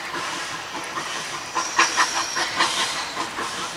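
Steam-hauled heritage passenger train rolling slowly past: steam hissing, with a cluster of sharp clicks and knocks from the running gear about two seconds in.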